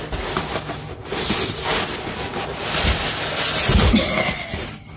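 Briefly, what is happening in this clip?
Large cardboard shipping box being handled and turned: cardboard scraping and rustling.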